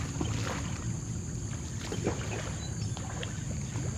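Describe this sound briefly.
Riverbank background.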